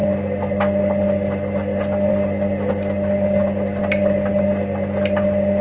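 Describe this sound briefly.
Hoover Dynamic Next washing machine running with a steady, even hum and a few light clicks.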